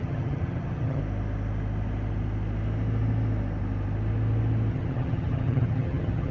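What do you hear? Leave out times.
Engine of a JLG 600A articulating boom lift running steadily as the machine is driven around.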